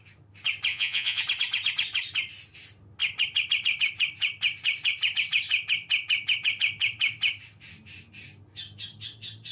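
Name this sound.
bulbul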